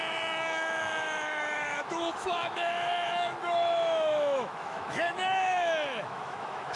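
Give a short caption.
A Brazilian football commentator's long drawn-out goal cry, "gooool". It is held in several long breaths, and each high note slides down in pitch as the breath runs out. Stadium crowd noise runs underneath.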